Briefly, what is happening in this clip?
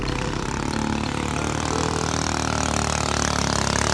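Racing flat boat's engine running hard as the boat speeds along the river.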